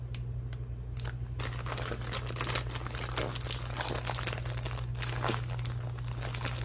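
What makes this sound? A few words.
snack bag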